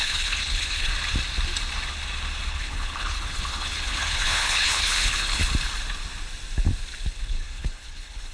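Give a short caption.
Suzuki Jimny driving slowly over a rutted dirt road, heard from a camera fixed outside on the body: a steady low rumble with wind on the microphone and a hiss. A few sharp knocks come as the 4x4 jolts over ruts.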